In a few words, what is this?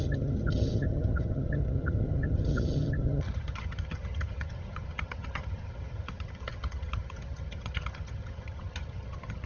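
computer keyboard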